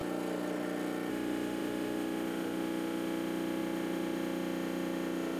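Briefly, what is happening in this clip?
Rancilio Silvia espresso machine's vibratory pump buzzing steadily as it pushes water through the portafilter to pull an espresso shot.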